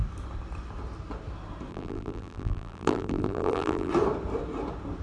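Metal ladle stirring and scraping through thick, reduced tamarind and plum chutney in an aluminium pot, with a ladleful poured back in. The handling grows louder a little past halfway, and a sharp click comes at the very end.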